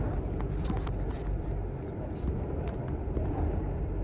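Bus running: a steady low engine and road rumble, with a few light clicks and rattles.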